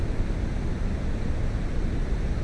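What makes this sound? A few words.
rumble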